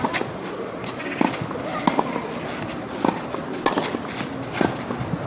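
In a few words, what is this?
tennis racket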